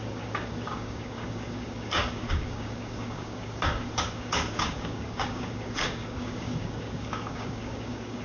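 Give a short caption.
Irregular sharp metallic clicks and taps, about a dozen, as a pin pusher made from an old screwdriver is worked against the trigger-group pins in a Remington 1100 semi-automatic shotgun's receiver.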